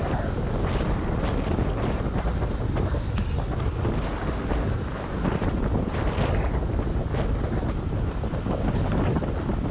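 Wind rushing over an action camera's microphone on a road bike ridden at speed: a loud, steady rumble with small gusts.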